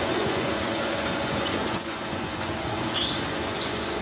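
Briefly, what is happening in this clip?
Metal lathe turning a steel truck wheel stud, the cutting tool shearing off chips: a dense, steady cutting noise over a held hum.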